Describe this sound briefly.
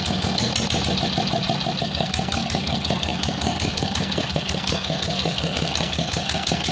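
SD 25 hp Chinese single-cylinder diesel engine running at a steady speed, its exhaust beats closely and evenly spaced.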